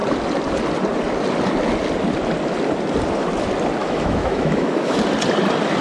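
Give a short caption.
Steady rush of fast-flowing river water.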